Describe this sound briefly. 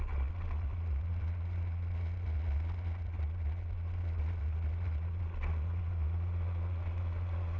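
Briggs & Stratton LO206 single-cylinder four-stroke kart engine running at race pace, heard from on board the kart.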